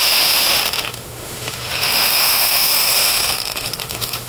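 Homemade rain stick, a paper-towel cardboard tube with nails pushed through it in a helix and filled with dried pinto beans, tipped twice. Each time the beans rush down the tube, clicking against the nails in a dense rattle that swells and dies away over about two seconds. A few last stray clicks come near the end.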